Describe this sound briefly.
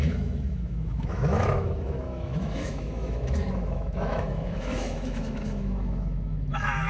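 Dodge Charger SRT8's HEMI V8 rumbling at low speed, heard from inside the cabin, with the revs rising briefly a few times.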